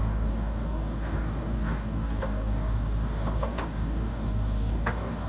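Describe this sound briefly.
JCB backhoe loader's diesel engine running steadily while digging, with many sharp clanks and knocks of the bucket and arm against rock and soil.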